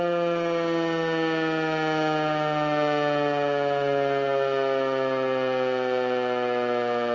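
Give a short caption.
ASC T-121 electromechanical tornado siren sounding a short alert.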